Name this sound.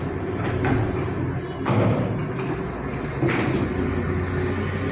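motor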